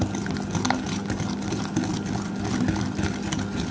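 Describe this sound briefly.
Wire whisk beating eggs into creamed ghee and sugar in a glass bowl: quick, rhythmic scraping and clicking of the wires against the glass, over a steady low hum.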